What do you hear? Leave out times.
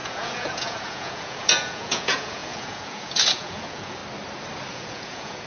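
Crab sizzling as it is stir-fried in a wok over a gas burner, with a metal ladle scraping the pan and striking it with several sharp clinks.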